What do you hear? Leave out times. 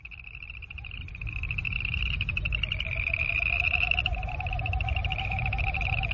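A chorus of boreal chorus frogs calling.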